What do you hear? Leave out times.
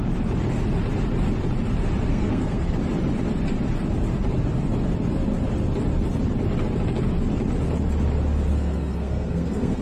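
Steady engine and tyre rumble heard from inside a bus running along a concrete guided busway.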